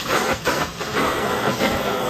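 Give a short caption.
Truck-mounted carpet cleaning machine's extraction wand doing hot water extraction: a loud, steady suction hiss that swells and dips over and over as the wand head is drawn across the carpet.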